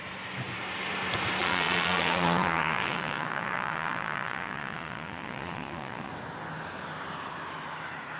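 A motor vehicle passing on the highway. Its sound builds to a peak about two seconds in, the engine note dropping slightly as it goes by, then settles to a steady, lower road hiss.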